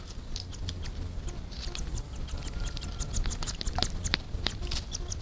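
Water splashing and pattering as a Caatinga cacholote (casaca-de-couro) bathes in a shallow pool, in quick, irregular ticks of droplets.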